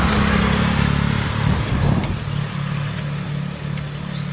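Small motorbike engine running steadily as it rides away, its sound fading gradually.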